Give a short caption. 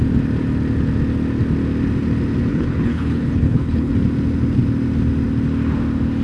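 BMW R1150GS's 1130 cc boxer-twin engine running steadily while riding.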